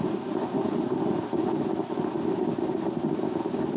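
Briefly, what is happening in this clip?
Steady, dense rattling buzz from a hand-made 16mm sound film being projected.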